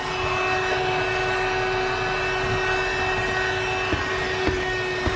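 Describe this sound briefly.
FOXNOVO 6000Pa wet/dry 12-volt car vacuum running steadily with a high motor whine as its nozzle works the floor carpet, with occasional clicks.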